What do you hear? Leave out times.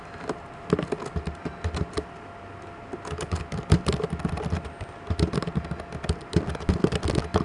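Typing on a computer keyboard: quick runs of key clicks in bursts with short pauses between them, over a faint steady hum.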